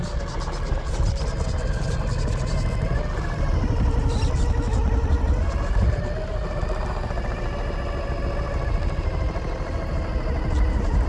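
Electric drive motor and gearbox of a Losi Night Crawler RC rock crawler whining as it crawls over rocks, the pitch sagging and rising with throttle and load. Light ticks and scrapes of the tyres on stone come through now and then.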